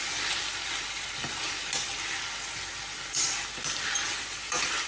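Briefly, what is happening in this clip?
Food sizzling in a hot pan, a steady hiss.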